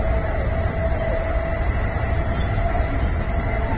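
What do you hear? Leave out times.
E233 series 5000 electric commuter train running, heard from the driver's cab: a steady low rumble of the wheels on the rails with a whine that rises slowly in pitch as the train gathers speed.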